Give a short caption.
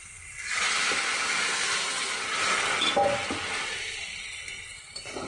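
Green jackfruit and potato curry sizzling in a steel kadai.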